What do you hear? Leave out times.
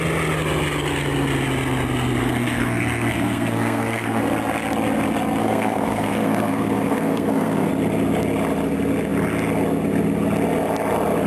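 Propeller aircraft's piston engine running loudly.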